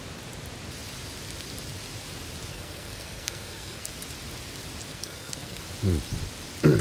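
A steady rain-like hiss with faint, scattered crackles from a wood fire burning in a grill stand. Near the end come two short, low grunts that fall in pitch, about a second apart; the second is the louder.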